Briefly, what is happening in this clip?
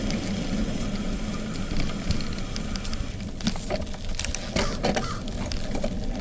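Steady low rumble of wind and tyre noise on the microphone of a camera carried on a moving bicycle.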